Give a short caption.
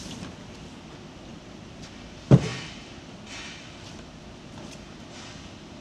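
Cardboard shipping box being handled and lifted off: scraping and rustling of cardboard.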